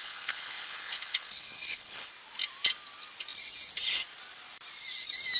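Angle grinder grinding through the weld between a Dana 44 inner C knuckle and the axle tube, in short passes with brief gaps. A high, wavering whine comes near the end as the disc bites into the steel.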